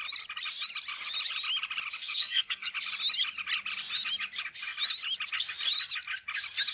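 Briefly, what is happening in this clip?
Dense, continuous chorus of many small songbirds chirping and calling over one another, loud and unbroken: a 'ribut' (agitated, noisy) bird-lure recording of the kind played to draw wild small birds in.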